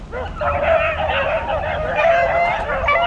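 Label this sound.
hound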